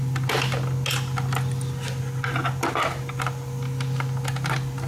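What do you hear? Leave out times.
Irregular small plastic clicks and taps as a pick pries at the plastic push fasteners on a motorcycle's tail bodywork, unsnapping them.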